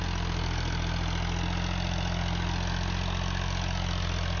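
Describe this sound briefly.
Sonalika DI-35 tractor's diesel engine labouring under load as it pulls a trolley heaped with sand.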